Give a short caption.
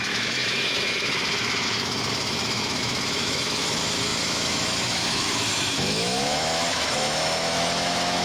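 Husqvarna 150BT backpack blower's rebuilt 50cc two-stroke engine running.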